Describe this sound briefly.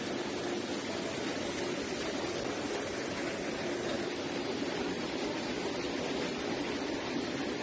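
Trommel scrubber running: a steady, unbroken mechanical noise from the turning steel drum on its support rollers and from the ore and slurry tumbling through it and pouring out of the discharge end into a chute.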